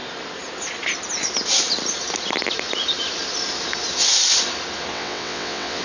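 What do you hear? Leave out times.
A freight train running on the line: steady rail noise.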